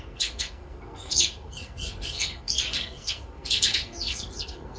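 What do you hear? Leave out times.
Small songbirds chirping in quick clusters of short, high calls, coming in bursts with brief gaps between them.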